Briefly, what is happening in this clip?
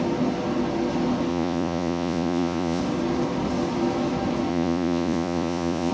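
Steady mechanical drone of a commercial kitchen's extraction hood fan and burners, with a few light clinks of pots and utensils.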